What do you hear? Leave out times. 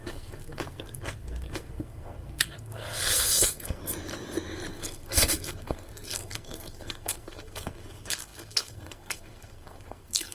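Close-miked eating by hand: crisp panipuri shells crunching as they are bitten, and wet chewing of noodles with sharp mouth clicks.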